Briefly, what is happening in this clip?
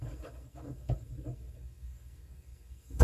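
Kitchen knife knocking on a cutting board while slicing fish for sashimi: a run of irregular knocks and taps.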